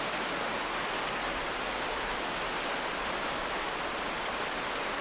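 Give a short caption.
Mountain stream rushing steadily.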